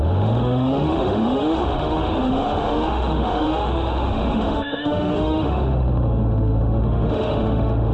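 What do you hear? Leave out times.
Twin-turbo V6 drag car engine, heard from inside the car and very loud, near distortion.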